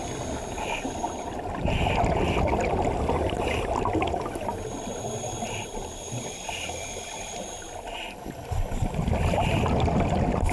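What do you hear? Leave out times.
Scuba diver breathing through a regulator underwater: a thin high hiss on each inhale.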